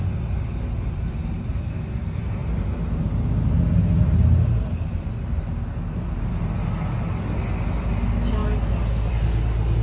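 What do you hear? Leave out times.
Volvo B9TL double-decker bus's six-cylinder diesel engine running as the bus drives, heard from inside the upper deck.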